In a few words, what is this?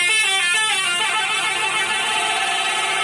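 bus horn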